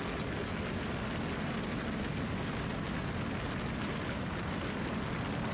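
Steady rain falling, heard from inside a fishing bivvy, with a low rumble underneath.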